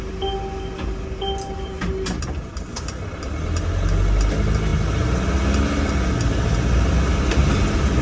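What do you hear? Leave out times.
Bus engine and cabin noise heard from inside the bus.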